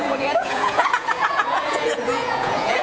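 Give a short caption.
Several girls' voices chattering over one another, no single voice clear.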